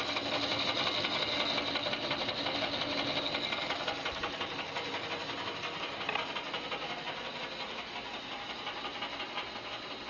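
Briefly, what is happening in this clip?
A machine running steadily.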